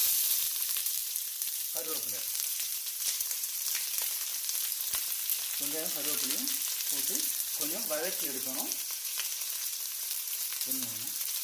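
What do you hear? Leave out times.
Food frying in hot oil in a pan, sizzling steadily.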